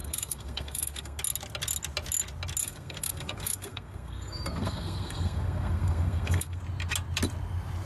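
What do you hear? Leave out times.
Socket ratchet clicking in quick runs.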